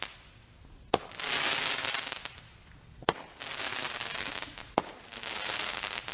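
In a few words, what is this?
firework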